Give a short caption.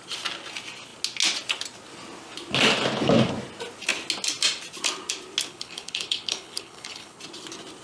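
Nylon zip ties being worked around a mower's wiring: irregular clicking from the ties being pulled through their catches, in quick runs, with rustling of plastic and cable.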